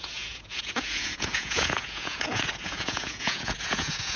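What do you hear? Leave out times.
Paper handling: the paper wrap is pulled off a rolled poster calendar and the stiff glossy sheet is unrolled, rustling, scraping and crinkling under the hands in irregular bursts with small clicks.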